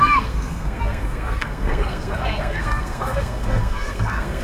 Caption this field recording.
urban gardening project called Allmende, on the former airport field. The area has grown a lot within the last years. Plants are grown in wooden boxes above the ground, because of the possibly polluted soil. On summer evenings, many people hang out here enjoying sunset. (Sony PCM D50, DPA4060)